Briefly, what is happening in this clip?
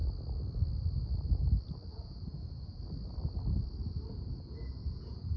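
Crickets trilling steadily on one high note.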